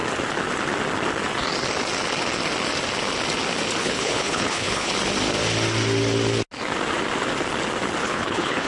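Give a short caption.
Heavy rain pouring onto a wet street and pavement, a dense steady hiss.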